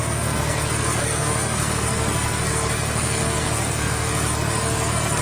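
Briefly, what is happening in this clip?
Mobile car-shell baler's hydraulic power unit running steadily with a constant hum while its grapple crane works.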